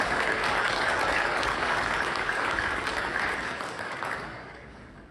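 Audience applauding, the clapping dying away after about four seconds.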